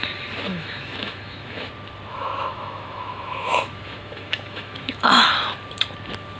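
Mouth sounds of someone snacking: small crunches and clicks of chewing crunchy besan namkeen (fried gram-flour snack), with sips of hot tea from a mug. One louder, short noise comes about five seconds in.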